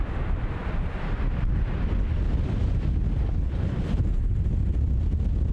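Strong wind buffeting the microphone: a loud, uneven low rumble with gusty hiss above it.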